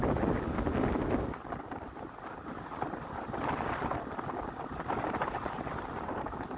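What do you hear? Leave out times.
Strong headwind buffeting the microphone on a moving electric scooter.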